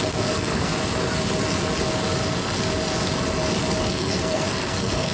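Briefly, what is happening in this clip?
Cassette gas stove burner hissing steadily under a small cup of water as it heats.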